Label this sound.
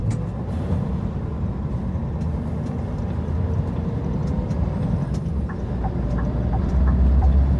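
truck engine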